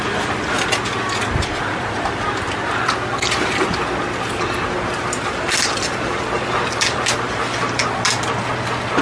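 People eating puchkas at a table: short scattered crunches and clicks as the crisp shells are broken and bowls and utensils are handled, over a steady low hum.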